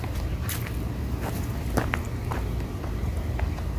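Footsteps of a person walking through a garden: scattered soft steps and small clicks over a steady low rumble of handling or wind noise on the microphone.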